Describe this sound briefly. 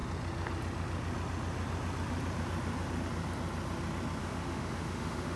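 Mitsubishi Rosa minibus's 4M51 four-cylinder diesel engine idling steadily.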